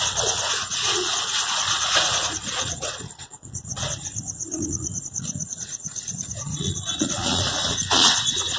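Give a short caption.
A cat eating from a foil wrapper: soft, irregular licking and chewing sounds.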